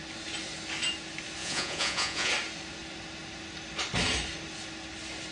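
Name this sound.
thump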